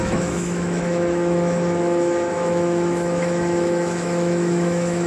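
Hydraulic metal baler's motor and pump running with a steady hum, with a brief clatter near the start.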